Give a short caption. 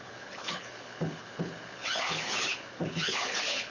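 Water sloshing and dripping in a filled bathtub around a model submarine's hull, in a few short splashy bursts.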